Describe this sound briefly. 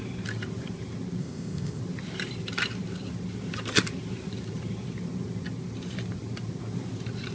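Cellophane wrapper of a Maxell UR60 blank cassette being picked at and torn off by small fingers.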